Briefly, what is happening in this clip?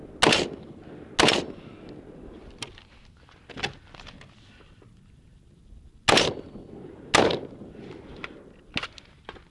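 Shots from a 5.56 AR-15 carbine with a mid-length BCM upper and BCM compensator: eight loud shots in all.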